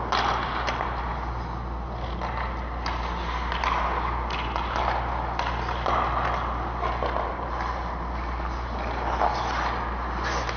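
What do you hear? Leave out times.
Ice hockey skates scraping and carving on the ice, with sharp clacks of sticks and pucks striking scattered through, over a steady low hum.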